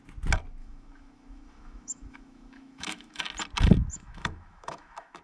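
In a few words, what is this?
knocking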